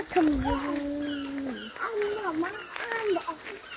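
A voice holds one steady drawn-out note for about a second and a half, then wavers up and down in short voice-like sounds, with faint high chirps behind.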